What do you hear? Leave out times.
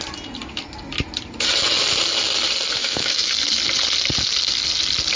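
Hot oil with mustard seeds crackling in an aluminium pot.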